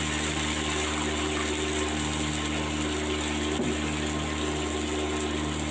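Steady mechanical hum with a faint hiss of broth bubbling at the edges of a wok; one sharp click about three and a half seconds in.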